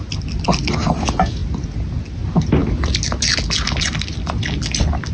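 Pomeranian chewing food taken from chopsticks: a run of quick, irregular mouth clicks and smacks.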